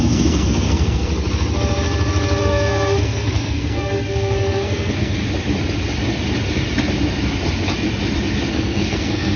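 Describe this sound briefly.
Passenger train running through a station at speed.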